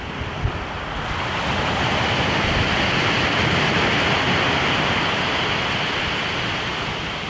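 Surf on a beach: a steady hiss of waves that swells about a second in, is loudest midway, then slowly fades as the wash runs out.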